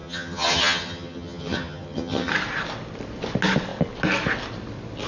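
A crunchy bite into a whole raw onion about half a second in, followed by chewing with small crunches. A few sharp clicks of a fork against the bowl come about three and a half seconds in.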